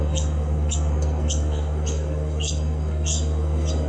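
A bird calling over and over in short, sharply rising chirps, about two a second, over a steady low hum.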